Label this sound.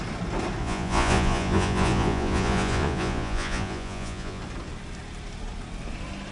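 car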